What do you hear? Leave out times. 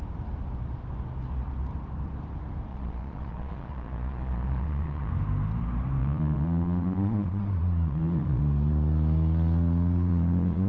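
City street traffic, with motor vehicles running steadily.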